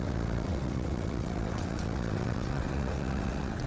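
Steady low rumble of a moving road vehicle running, with no distinct events standing out.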